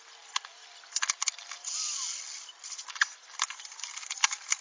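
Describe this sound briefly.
Small clicks, taps and scraping from a screwdriver and metal parts being handled on a brass pendulum clock movement as it is taken apart.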